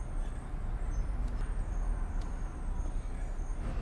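Steady low background rumble, like room tone or distant traffic, with a few faint ticks.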